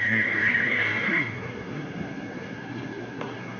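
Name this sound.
horse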